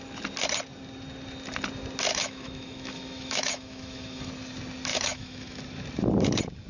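A faint, steady hum from the model Blériot's engine, flying high overhead. Five short scratchy camera noises come about a second or so apart. For the last two seconds, a loud low rumble of wind buffeting the microphone covers everything else.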